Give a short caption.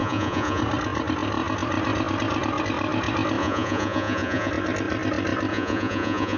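Small single-cylinder diesel pumpset engine running steadily with a fast, even beat, driving a water pump.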